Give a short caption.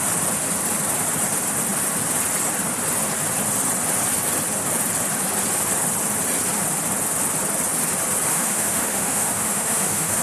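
Sikorsky S-61 helicopter running on the deck before lift-off, its turbines and turning rotor giving a loud, constant high-pitched hiss and whine that holds steady with no change in pitch.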